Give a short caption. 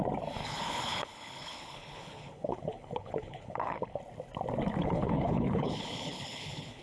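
Scuba regulator breathing heard underwater.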